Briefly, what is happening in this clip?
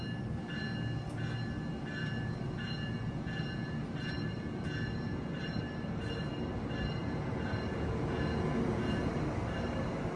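Amtrak Amfleet passenger coaches rolling past at close range: a steady rumble of steel wheels on rail.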